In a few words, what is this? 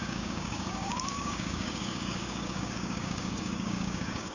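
vehicle engine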